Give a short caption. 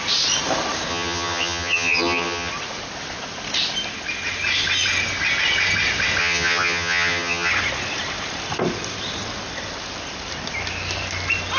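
Wild birds calling.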